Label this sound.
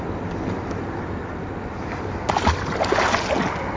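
fish splash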